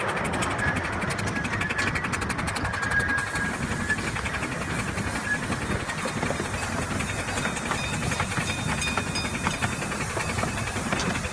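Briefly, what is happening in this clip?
Miniature ridable steam train running on its narrow track: a steady rumble and steam hiss, with the wheels clicking over the rails.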